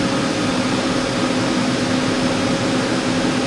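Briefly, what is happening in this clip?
A cardboard box is opened and handled.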